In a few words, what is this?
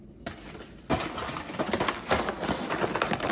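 paper bag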